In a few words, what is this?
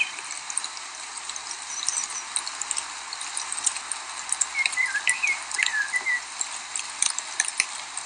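stream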